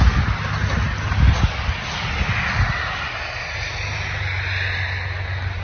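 Heavy rain falling, a steady hiss, with irregular low thumps on the microphone in the first two seconds and a low steady hum after.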